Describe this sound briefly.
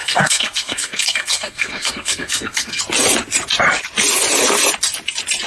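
Close-miked wet chewing, lip-smacking and sucking on sauced deboned chicken feet: a quick, uneven stream of short smacks and clicks with brief pauses.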